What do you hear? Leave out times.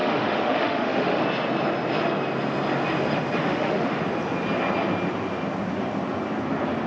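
Boeing 737-500's CFM56-3 turbofan engines at takeoff power during climb-out.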